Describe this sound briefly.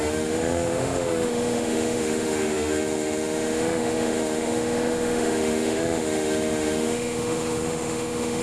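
Small fishing skiff's engine running steadily while the boat is under way.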